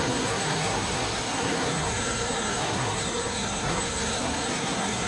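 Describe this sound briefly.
Twin Dream RC plane's twin electric motors and propellers whining steadily in flight, heard on the onboard camera under heavy wind rush.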